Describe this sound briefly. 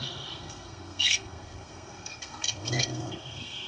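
Caged cockatiels calling.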